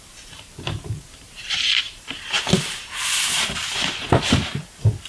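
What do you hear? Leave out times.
A large painted sheet being handled and lifted off a wooden table.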